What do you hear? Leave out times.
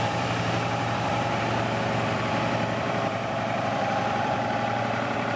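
Cummins 14.9-litre inline-six diesel in a semi truck running at raised revs with a steady drone and a high whine.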